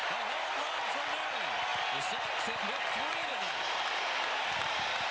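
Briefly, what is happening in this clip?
Baseball stadium crowd cheering and applauding a home run: a steady, dense wash of many voices with individual shouts rising and falling through it.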